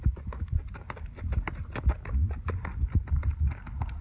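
Horse's hooves striking the dirt arena footing in a quick, uneven run of hoofbeats as it moves under saddle, over a low rumble.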